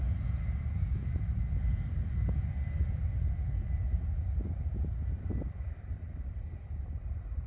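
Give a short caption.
Boeing 717 airliner's two rear-mounted turbofan engines at takeoff thrust, heard from behind the jet.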